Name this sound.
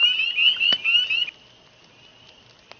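frogs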